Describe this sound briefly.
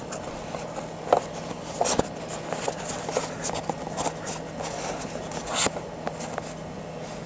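Scattered metal clinks and knocks of kitchen trays and utensils over a steady hum of kitchen equipment.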